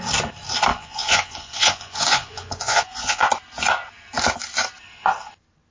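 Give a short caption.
Chef's knife cutting a green bell pepper on a wooden chopping board.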